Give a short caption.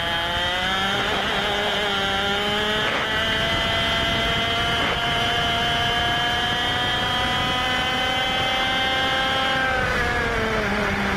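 IAME X30 125cc single-cylinder two-stroke kart engine at racing speed.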